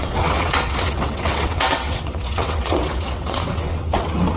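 Plastic packaging crinkling and rustling as clear plastic bags and a poly mailer are handled, with several sharper crackles.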